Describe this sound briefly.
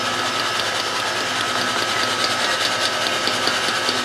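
Metal drum sieve being shaken to sift flour.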